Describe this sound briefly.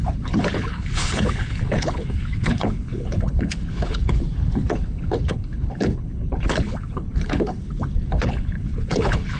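Wind buffeting the microphone and small waves slapping against a bass boat's hull.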